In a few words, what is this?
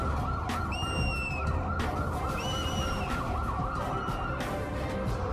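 siren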